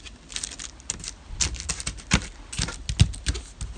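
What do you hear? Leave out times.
Fingers pressing and patting a glued black card frame down onto a dried tissue-paper collage: irregular light taps and paper crinkles, a few of them landing as soft thuds on the table.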